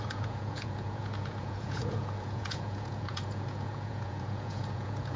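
Light, scattered plastic clicks as the front lens cover of a partly dismantled camcorder is worked loose by hand, over a steady low hum.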